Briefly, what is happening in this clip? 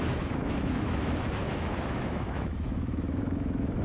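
Single-cylinder four-stroke dirt bike engine running under way on a dirt road.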